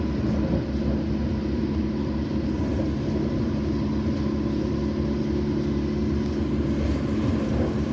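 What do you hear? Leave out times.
London Underground S Stock train running at a steady speed, heard from inside the carriage: a continuous rumble from the wheels on the rails with a steady low hum.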